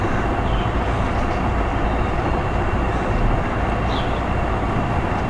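Steady background rumble and hiss with a thin, high steady whine, and a few faint light ticks.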